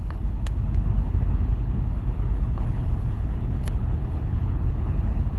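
Steady low outdoor rumble with a few faint short clicks, the loudest about three and a half seconds in.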